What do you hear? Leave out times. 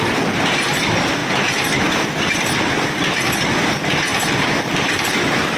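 Automatic paper cup making machine running: a steady mechanical clatter with regular clicking from its moving parts.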